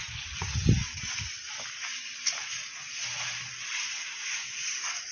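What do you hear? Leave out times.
Outdoor ambience: a steady hiss.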